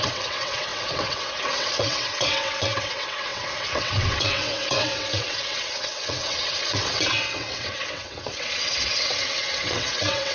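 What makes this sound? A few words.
frying food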